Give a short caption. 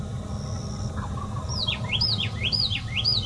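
Dawn woodland birdsong: scattered faint chirps.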